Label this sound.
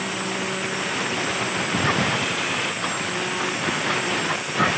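angle grinder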